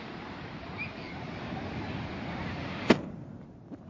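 Seaside ambience: a steady noisy wash of wind and small waves lapping at a sandy shore. A single sharp click about three seconds in is followed by a brief quieter stretch.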